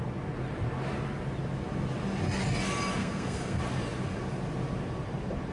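Car driving along a road, heard from inside the cabin: a steady low engine hum and road noise. About two and a half seconds in there is a brief louder passage with a faint tone in it.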